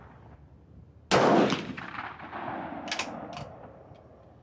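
One shot from a Swiss K31 straight-pull rifle firing 7.5x55 mm Swiss, a reload in GP11 brass, about a second in. The loud report echoes and fades over about two seconds. Then come two sharp metallic clicks as the straight-pull bolt is worked back to extract the case.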